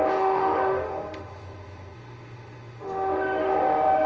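Train horn sounding two long blasts of several tones at once: the first fades out about one and a half seconds in, and the second starts about three seconds in.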